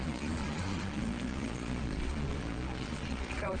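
Outdoor street ambience: a steady low rumble with a faint droning tone through the middle, fitting distant traffic. A voice speaks a single word near the end.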